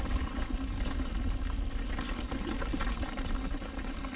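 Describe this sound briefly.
Mountain bike rolling fast down a rough dirt trail: steady wind and tyre rumble on the rider's camera, with constant rattles and knocks from the bike over bumps.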